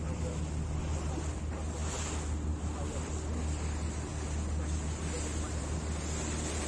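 Motorboat engine running at a steady low hum, with water rushing past the hull and wind buffeting the microphone. The sound grows a little louder near the end as the boat passes under a bridge.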